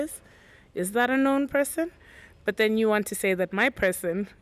Latitude, Leopards Ln, Lusaka, Zambia - Leelee Ngwenya contributing to Wiki Women Zambia
we are in the outskirts of Lusaka, in one of these surprising villas with leafy surrounding garden… this place called “Latitude” serves a gallery, events place, hotel… here, we caught up with another woman writer who contributed to the WikiWomenZambia project, Puthumile Ngwenya aka Leelee. In our conversation, Leelee shares details about her motivation to participate in the project and what the experience has meant for her as a woman media professional in the country…
the entire interview is archived here:
11 December, 11:15